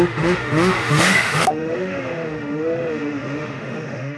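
Snowmobile engine revving up and down several times in quick succession. It cuts off abruptly about one and a half seconds in, leaving a quieter, slowly wavering engine hum.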